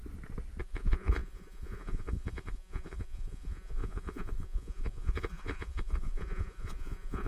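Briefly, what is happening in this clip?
A climber's movement noise picked up by a head-mounted camera while climbing a finger crack: a steady low rumble of wind and handling on the microphone, with small scrapes of hands against the rock.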